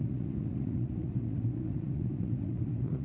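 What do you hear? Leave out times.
Steady low rumble inside the cabin of an Airbus airliner in flight: jet engine and airflow noise heard from a window seat.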